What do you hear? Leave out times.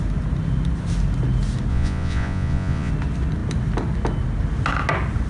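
Small metal clicks and scrapes of a screwdriver turning the set screw that holds a nozzle on a hot air rework handpiece, over a steady low rumble.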